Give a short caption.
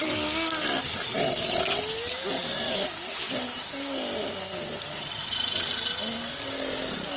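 Mountain gorillas vocalizing: a run of wavering calls that slide up and down in pitch, some deep and some higher, overlapping one another.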